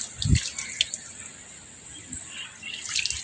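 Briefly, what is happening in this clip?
Milk squirting in short spurts from a water buffalo's teats into a steel pail during hand-milking.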